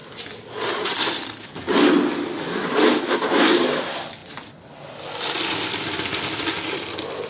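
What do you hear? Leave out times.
Wet sand-and-cement mortar being scraped and packed as ceramic wall tiles are pressed into place against a brick wall.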